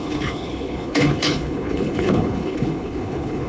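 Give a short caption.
Metal clanks and clatters of a stainless steel stockpot and its lid being handled on the stove, a few separate bursts over a steady background hiss.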